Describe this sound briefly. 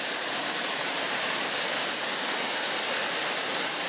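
Spring-fed waterfall and cascades: a steady rush of water falling over mossy rocks into a stream.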